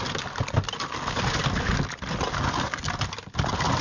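Rummaging by hand through a pile of stored belongings, likely children's toys: continuous rustling with many small knocks and clatters as items are shifted and tossed aside.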